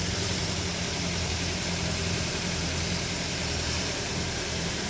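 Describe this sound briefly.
Truck diesel engine running steadily under way, heard from inside the cab, with road and cab rattle noise and a thin high whine that dips and returns a few times.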